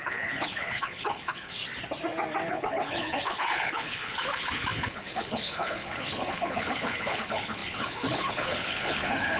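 Chickens clucking, a busy run of many short calls from several birds.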